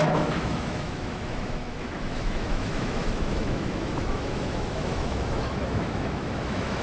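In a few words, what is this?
ship launch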